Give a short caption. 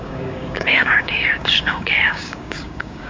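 A woman whispering.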